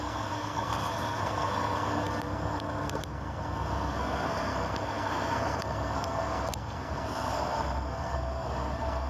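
Three diesel-electric freight locomotives passing at close range: a Norfolk Southern GE Dash 8, a Union Pacific SD70M and a Norfolk Southern SD60. Their diesel engines make a loud, steady rumble, broken by occasional sharp clicks.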